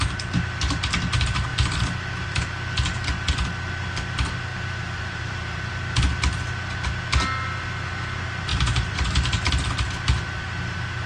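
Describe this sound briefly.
Typing on a computer keyboard: irregular runs of quick key clicks with short pauses, over a steady faint high whine and low hum.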